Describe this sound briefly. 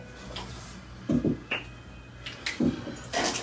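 Desk handling sounds.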